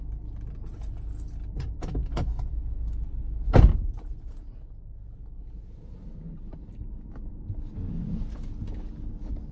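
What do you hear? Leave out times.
2011 Kia Sorento's engine idling steadily, heard from inside the cabin and running very smoothly.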